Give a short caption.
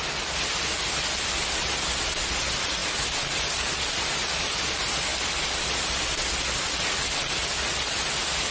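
Steady rain falling, an even hiss without let-up.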